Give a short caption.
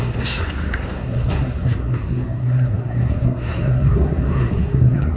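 Handling noise.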